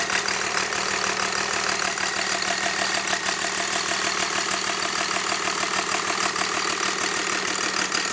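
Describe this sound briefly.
Dodge 24-valve Cummins 5.9 L inline-six turbo diesel with a P7100 injection pump, running steadily at idle.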